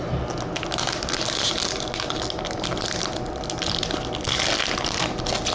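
Foil wrapper of a 2017 Topps Series 1 baseball card pack being torn open and crinkled by hand: a run of crackles and rips that starts about a second in, with the loudest ripping from about four and a half seconds on.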